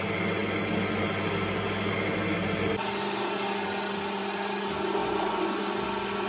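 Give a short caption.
Electric-motor-driven metal lathe running while a twist drill bores into a metal bar held in its chuck: a steady motor hum under a harsh cutting noise.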